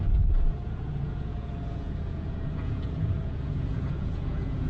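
Motorhome driving slowly, its engine and road noise a steady low rumble heard from inside the cab, with a short low thump about half a second in.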